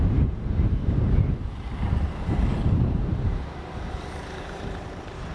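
Wind buffeting the microphone in gusts, over the faint, steady rumble of an approaching freight train: an EF65 electric locomotive hauling oil tank wagons.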